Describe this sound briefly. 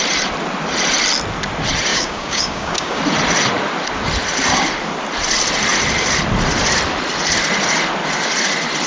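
Wind buffeting the microphone over shallow sea water lapping around a wading angler.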